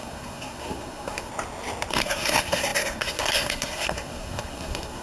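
A quick run of sharp, irregular clicks and knocks, bunched between about two and four seconds in.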